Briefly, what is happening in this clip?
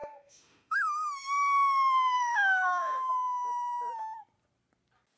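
Two very young puppies howling together in long, wavering howls that slide down in pitch.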